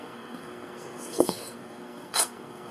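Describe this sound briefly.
Close-miked chewing and biting: wet mouth clicks and smacks at an uneven pace as a person eats.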